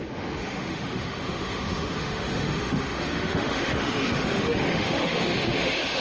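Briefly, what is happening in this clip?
Steam locomotive and its coaches running into a station platform, a rumbling rail noise that grows steadily louder as the engine comes up and passes close by, with a few sharp clanks scattered through it.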